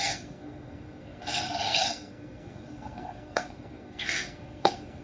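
Small squeeze bottle of store-bought slime activator solution being squirted into a plastic tub of glue: three short hissy squirts, then two sharp clicks near the end.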